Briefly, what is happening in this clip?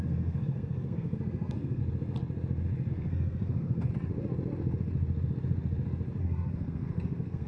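Motorcycle engine idling steadily in neutral, with no revving, and faint voices now and then.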